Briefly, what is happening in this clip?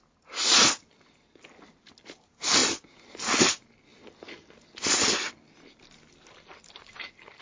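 Chewing a mouthful of black bean sauce noodles (zhajiangmian): many soft, wet mouth clicks and smacks.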